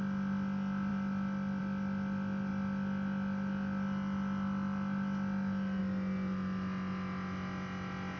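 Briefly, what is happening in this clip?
Jet airliner's turbofan engines heard inside the cabin during the climb after takeoff: a loud, steady drone with a strong low hum and higher whining tones.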